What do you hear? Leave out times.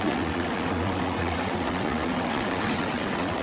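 Drag-race car engines running loudly and steadily at the starting line.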